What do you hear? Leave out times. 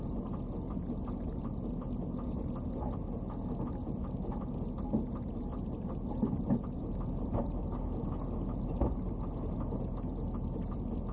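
Tow truck idling, heard from inside its cab as a steady low rumble.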